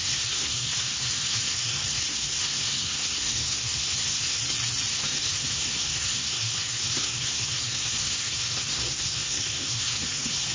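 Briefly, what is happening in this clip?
Pork belly slices (samgyeopsal) sizzling steadily in their rendered fat in a nonstick frying pan.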